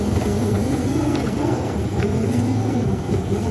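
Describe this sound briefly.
Miniature 7½-inch gauge locomotive pushing a snowplow through heavy, wet snow.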